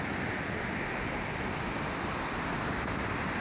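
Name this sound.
ocean waves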